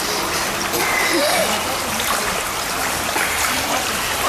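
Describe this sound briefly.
Steady outdoor background of running, trickling water, with faint distant voices.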